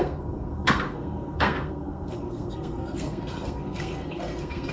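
Stout beer glugging out of a bottle into a blender jar: three loud glugs in the first two seconds, then a faint steady pour.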